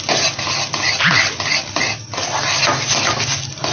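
A spoon stirring and scraping quickly around a steel pot in repeated strokes, while the egg halwa mixture sizzles in ghee. It is kept moving constantly as it cooks.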